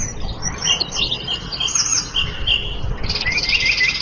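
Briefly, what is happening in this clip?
Small birds chirping and twittering, many short high calls and trills overlapping.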